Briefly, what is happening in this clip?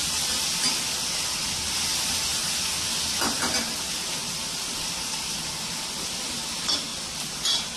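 Chopped mixed vegetables sizzling in oil in a cooking pan.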